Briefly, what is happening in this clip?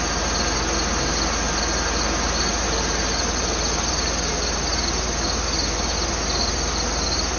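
Steady chorus of insects: a continuous high, finely pulsing trill, with a low hum beneath it.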